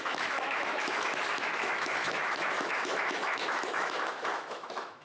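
Audience applauding: many hands clapping in a dense, steady patter that starts all at once and dies away near the end.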